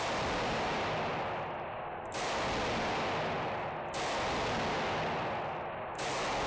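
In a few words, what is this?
rifle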